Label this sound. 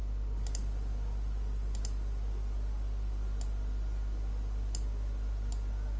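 computer mouse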